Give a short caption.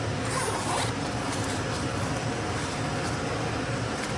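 Zipper of a padded soft meter case being pulled open in short rasps.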